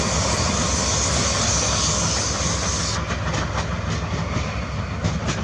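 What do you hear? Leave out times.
A DE10 diesel locomotive and its coaches run past and pull away.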